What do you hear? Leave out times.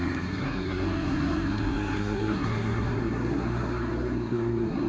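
Keeway RKS motorcycle's small single-cylinder engine running steadily while being ridden.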